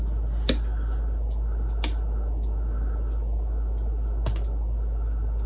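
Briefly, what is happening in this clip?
Scattered sharp clicks from the AEA Challenger Pro PCP air rifle being handled on the bench rest.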